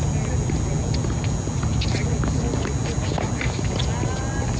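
Tennis rally on a hard court: sharp, scattered pops of a tennis ball struck by rackets and bouncing, with the loudest strike about three seconds in, amid players' footsteps.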